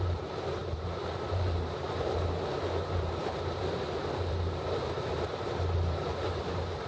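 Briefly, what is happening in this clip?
Motorboat's engine running steadily underway, with water rushing past the hull and wind gusting on the microphone in a low rumble that comes and goes.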